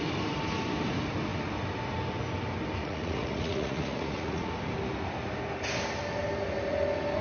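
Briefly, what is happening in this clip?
RENFE electric commuter trains running past on the track.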